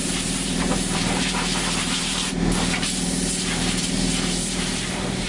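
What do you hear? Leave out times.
Compressed air from a shop compressor's blow gun blasting dust out of a MacBook Pro's heat sinks and fans, in several long blasts of hissing air.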